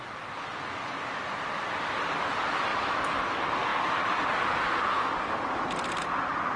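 A vehicle passing: a steady rushing noise that swells to a peak about halfway through and then eases off. Two short bursts of rapid high buzzing come near the end.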